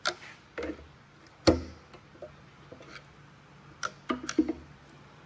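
A pry bar levering between a Ford 3.5L EcoBoost's timing cover and a cam phaser, giving a series of sharp metallic clicks and taps. The loudest comes a little under two seconds in, and a quick cluster follows about four seconds in, as the sealant bond on the cover is broken.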